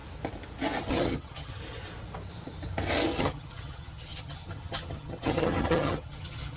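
Wood being worked by hand on a guitar top where a padauk rosette is being fitted: four short scraping strokes, each under a second, about two seconds apart.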